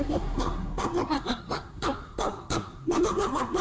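A man's voice imitating an animal call: a rapid series of short hoot-like calls, each rising and falling in pitch, about four a second, with a brief break about three seconds in.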